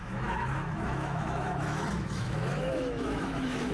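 Pickup truck engine revving up and down during a burnout, its rear tyres spinning against the pavement, heard from inside a nearby car.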